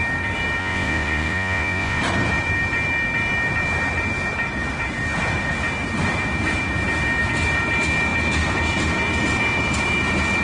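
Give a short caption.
Long autorack freight train rolling through a grade crossing.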